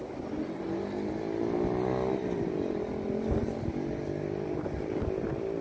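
A motor vehicle engine revs up, its pitch rising for about two seconds and then falling, and then runs on as a steady hum.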